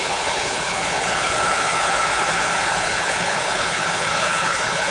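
Electric heat gun running steadily, blowing hot air over wet acrylic paint, with a faint steady whine that comes in about a second in.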